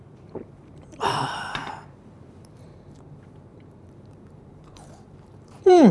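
A man's breathy, satisfied "aah" exhale after a swallow of juice about a second in, then faint mouth sounds, and near the end a short wordless "mmm" that falls in pitch as he eats a French fry.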